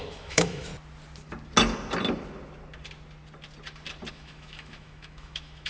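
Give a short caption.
Socket ratchet wrench clicking in short runs, with metal scrapes and knocks, as the bolts holding sacrificial anodes to a steel boat hull are turned.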